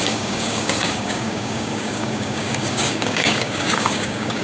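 Notebook pages being turned and handled by hand: faint paper rustles and a few soft clicks, the clearest about three seconds in.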